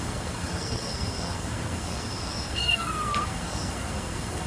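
A kitten gives a single short meow about three seconds in, falling slightly in pitch. An insect chirps in repeated high bursts in the background.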